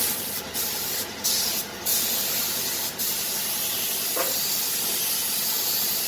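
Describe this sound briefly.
Compressed-air spray gun hissing steadily while spraying finish onto a wooden cot.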